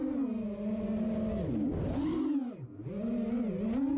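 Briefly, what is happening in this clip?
FPV racing quadcopter's motors and propellers whining as heard from the onboard camera, the pitch rising and falling constantly with the throttle.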